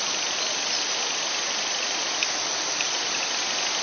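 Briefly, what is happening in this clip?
A steady, high-pitched drone of insects.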